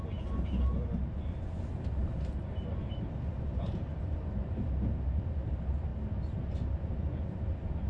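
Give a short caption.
Running noise inside a CP Intercidades passenger coach as the train pulls into a station: a steady low rumble with scattered clicks from the wheels on the rails.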